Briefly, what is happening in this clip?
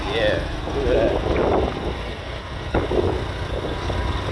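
Wind buffeting a phone microphone on a moving motorbike, in uneven gusts over the low rumble of the motorbike running along the road.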